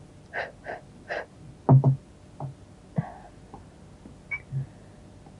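A woman's hands tidying a table: glasses and objects knocked and set down on the tabletop, with soft rustling first. The loudest is a double thud a little over one and a half seconds in, and there is a brief light clink near the end.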